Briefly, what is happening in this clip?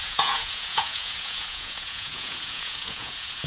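Moose fillet searing in butter, a steady sizzle and spit of fat.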